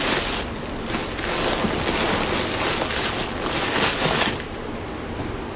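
Rustling handling noise, with a few soft crinkles. It stops about four and a half seconds in, leaving a faint steady hiss.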